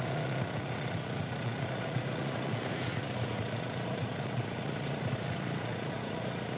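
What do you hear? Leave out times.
Honda Supra 125's single-cylinder four-stroke engine idling hot, with small uneven pulses in its beat. It is in the warmed-up state in which it keeps stalling, the fault being diagnosed.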